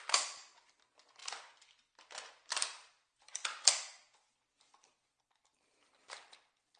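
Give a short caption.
Ruger 10/22 rifle being reloaded.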